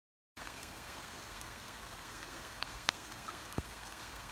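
Steady rain falling, a faint even hiss, with a few sharp ticks, the loudest about three seconds in. The sound cuts in abruptly after half a second of dead silence.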